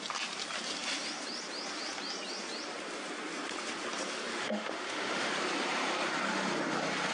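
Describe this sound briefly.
Outdoor forest ambience with a steady background hiss.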